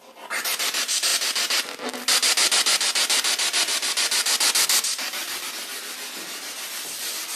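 Spirit box (ghost box) radio sweeping through stations, played through a portable JBL speaker. It gives a rapid, even chopping of radio static, about eight pulses a second. The sound is loudest in the first half and fades away over the last few seconds.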